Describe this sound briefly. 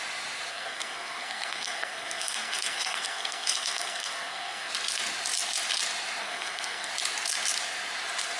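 Budgie chewing and shredding a balsa wood chip with her beak: irregular crisp snips and crackles of splintering wood fibres, coming in quick clusters with short pauses between them.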